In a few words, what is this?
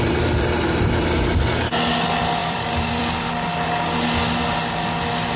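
belt grinder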